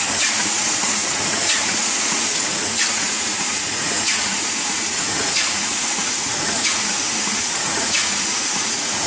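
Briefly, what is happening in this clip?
Paper cup fan offset printing press running.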